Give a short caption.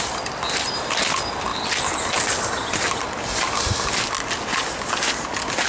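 Footsteps on a gravel and dirt path, a steady walking run of sharp crunching steps.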